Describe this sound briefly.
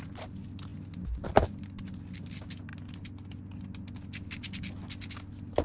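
Ratchet wrench clicking as it loosens the cylinder head nuts of a KTM SX 85 two-stroke engine.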